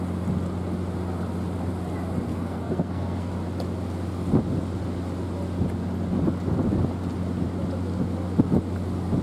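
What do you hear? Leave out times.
Wind buffeting the microphone in irregular gusts, over a steady low hum.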